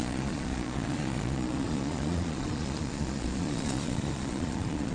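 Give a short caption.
Car driving on a highway: a steady low rumble of engine and tyres on the road.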